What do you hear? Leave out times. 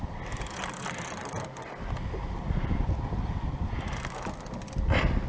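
Fishing reel being cranked to bring in a hooked fish, with a fine mechanical ticking that comes and goes, over a low wind rumble on the microphone.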